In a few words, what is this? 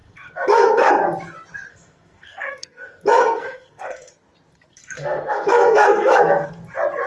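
dog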